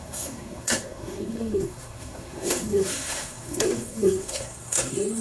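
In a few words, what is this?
pigeon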